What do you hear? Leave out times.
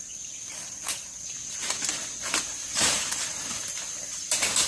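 Irregular sharp clicks and knocks.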